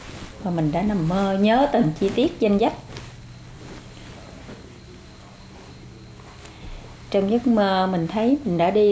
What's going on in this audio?
Speech > Solo speech
Ước Mơ Tứ Tư Kỳ Duyên 2024.12.17 04:50
Kỳ Duyên tell about her dream bẻoe she wake. Record use Zoom H4n Pro 2024.12.17 04:50
dream, female, viet, voice, woman